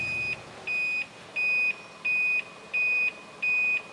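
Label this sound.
car beeper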